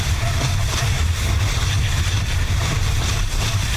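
Outboard motor of a small open speedboat running steadily under way, a loud constant drone mixed with the rush of wind and water as the boat moves.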